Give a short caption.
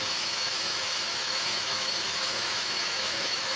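Angle grinder running under load, spinning a valve-seat cutter in the valve seat of a motorcycle cylinder head: a steady motor whine with a grinding hiss.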